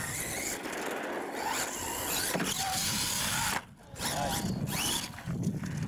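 R/C monster truck driving on dirt, its motor whining up and down in pitch with the throttle over the noise of the tyres and drivetrain. The sound breaks off briefly about four seconds in, then picks up again.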